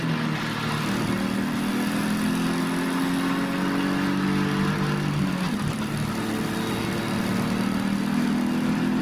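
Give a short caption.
BMW E46 325ti Compact's 2.5-litre straight-six heard from inside the cabin, its revs climbing and dropping several times as the car accelerates, shifts and lifts for corners. A steady hiss of tyres on wet tarmac runs underneath.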